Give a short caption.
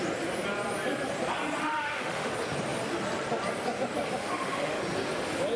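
Several electric 1/10-scale RC touring cars with 10.5-turn brushless motors racing, a continuous whine of motors and drivetrains echoing in a large hall. An indistinct announcer's voice is heard over it.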